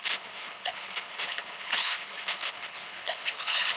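A few light clicks and taps from a clear stamp on its acrylic block being pressed onto paper and handled at an ink pad. There is a short scuff about halfway through and a little cluster of taps near the end.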